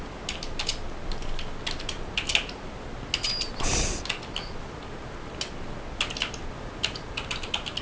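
Typing on a computer keyboard: irregular runs of several quick keystroke clicks with short gaps between them. There is a brief hiss about three and a half seconds in.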